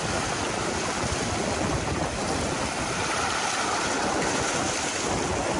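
Wind buffeting the microphone with a steady, heavy rumble, over the wash of sea surf on the shore.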